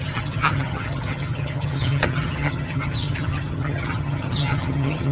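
Outdoor ambience: a steady low hum with faint, scattered short chirps and ticks.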